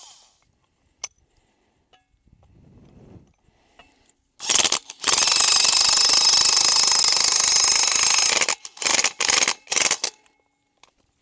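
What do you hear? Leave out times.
Impact wrench driving a concrete screw anchor through a steel post bracket into a concrete foundation wall.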